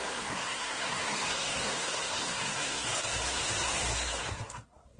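Model train running on the layout: a steady hiss, with a low rumble as a black model steam locomotive passes close by about three seconds in. The sound cuts off suddenly near the end, followed by a couple of sharp clicks.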